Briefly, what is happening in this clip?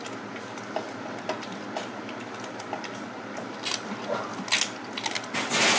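Siberian husky eating a raw chicken back from a stainless steel bowl: irregular clicks and crunches as it chews the bones, with knocks of the metal bowl.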